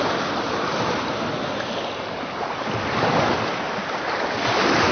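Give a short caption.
Sea surf washing and breaking near the shore, coming in swells.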